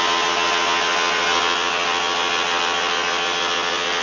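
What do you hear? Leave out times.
LithCore solid-state Tesla coil firing sparks from its toroid into the air.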